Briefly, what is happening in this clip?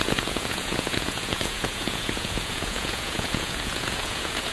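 Steady rain falling: an even hiss of rainfall dotted with many small, sharp drop hits.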